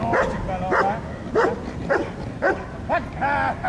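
Young German Shepherd barking at a decoy during bitework, about six sharp barks roughly half a second apart.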